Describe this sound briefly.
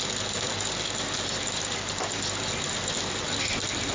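Hailstones hitting hard surfaces in a hail shower.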